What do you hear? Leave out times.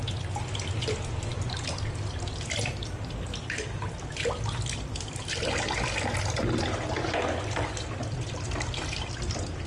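Washing dishes by hand at a stainless steel kitchen sink with the tap running: steady running water, splashing and sponge scrubbing.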